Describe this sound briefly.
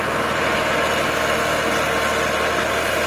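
Small crawler bulldozer's diesel engine running steadily under load as it pushes dirt.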